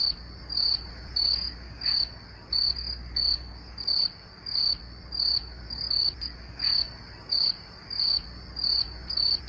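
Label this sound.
cricket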